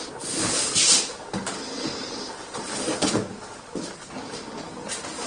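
Noisy breathing and sniffing close to the microphone, with a few short knocks of handling or footsteps as the camera is carried through the rooms.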